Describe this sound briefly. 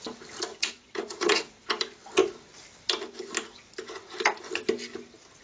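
An open-end wrench and other metal hand tools clink, knock and scrape against the bolts and steel chassis of a 1954 Panhard Dyna Junior as an engine mount is being undone. Some of the knocks ring briefly.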